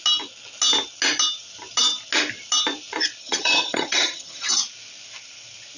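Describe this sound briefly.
Slotted stainless-steel spoon scraping and clinking against a metal pan, stirring onions, garlic and tomatoes in quick repeated strokes.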